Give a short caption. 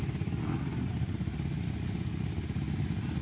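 ATV engines idling steadily, a continuous low pulsing engine note with no revving.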